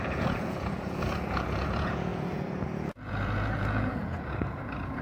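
Belarus tractor's diesel engine running hard under load as it hauls a heavily loaded trailer. The sound drops out abruptly about three seconds in and comes back as a steadier, lower engine drone.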